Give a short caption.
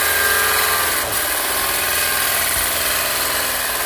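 Cordless drill driving a Lenox carbide-tipped 2-1/8 inch hole saw into a stainless steel door cover plate.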